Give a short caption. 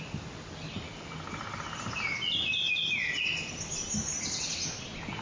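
A forest songbird singing short phrases of clear whistled notes.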